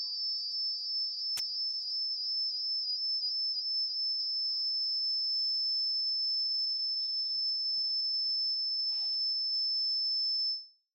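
A loud, steady high-pitched whine, a single piercing tone, over faint traces of a video's soundtrack, with a sharp click about a second in; the whine cuts off suddenly near the end.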